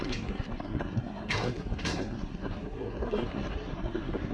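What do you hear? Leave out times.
Wind rushing over the microphone and an alpine mountain coaster cart's wheels rumbling along its tubular steel rails, with frequent short, sharp clacks as it runs.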